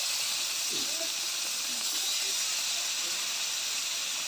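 Pieces of koi fish (climbing perch) frying in hot oil in a wok: a steady sizzle that swells louder about two seconds in.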